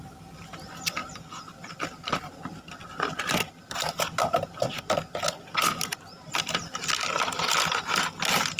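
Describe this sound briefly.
A cardboard box and its plastic wrapping being opened and handled by hand.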